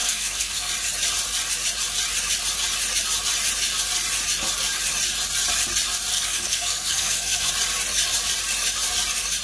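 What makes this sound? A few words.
coffee roaster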